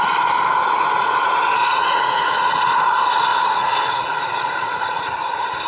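Steam locomotive whistle held in one long steady blast, slowly fading as the train pulls away.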